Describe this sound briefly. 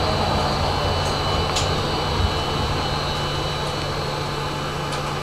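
Tram running, heard from inside near the driver's cab: a steady low electric hum.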